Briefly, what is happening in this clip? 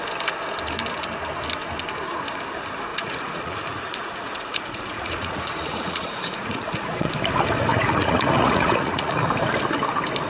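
Scuba regulator breathing heard underwater.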